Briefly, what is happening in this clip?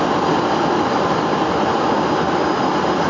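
Steady flight-deck noise of an Airbus A330 on final approach: an even rushing drone of airflow and engines heard inside the cockpit, with a faint thin high whine running through it.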